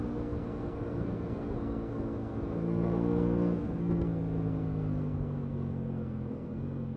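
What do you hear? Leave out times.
Aprilia Tuono 660's parallel-twin engine under way, heard from the rider's seat, its revs climbing and falling repeatedly with several sudden drops in pitch as the bike accelerates and slows along the lane.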